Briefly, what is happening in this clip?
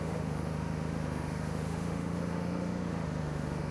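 Pressure washer running with a steady hum and the hiss of its spray, rinsing self-etching metal prep off a steel trailer frame.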